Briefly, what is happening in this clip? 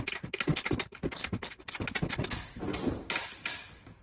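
Rapid clicking and light metallic rattling as a seat slider bracket is worked and fastened to the underside of a racing seat.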